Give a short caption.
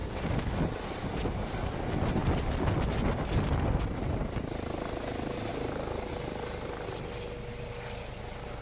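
Rescue helicopter running on the ground, its turbine engines giving a steady high whine with rotor noise.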